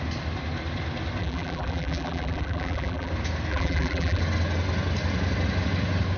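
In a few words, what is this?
diesel locomotive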